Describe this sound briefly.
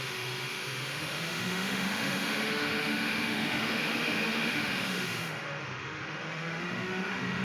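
Crane truck's diesel engine revved up and held high for long stretches, falling back and rising again several times, as it runs the hoist during the lift.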